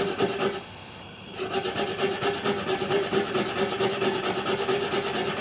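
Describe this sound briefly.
Rust being scrubbed off the metal of a Konica EFJ compact film camera: a fast, rhythmic rasping rub with a steady hum running alongside.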